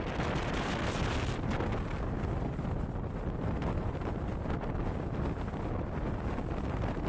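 Passenger train running at speed, heard from an open window: loud wind buffeting the microphone over the steady rumble of the coach on the rails.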